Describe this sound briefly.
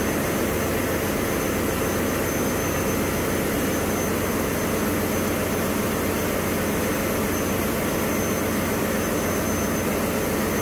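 Loud, steady din of a ship's engine room, from machinery that is already running.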